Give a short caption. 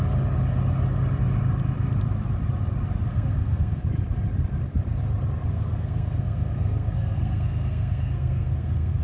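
Diesel freight locomotives running close by.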